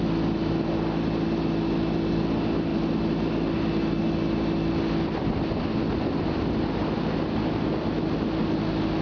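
2012 Ural Gear-Up sidecar motorcycle's air-cooled boxer twin running steadily at cruising speed, a constant engine drone with wind rush over it. The engine note briefly breaks up about five and a half seconds in, then settles again.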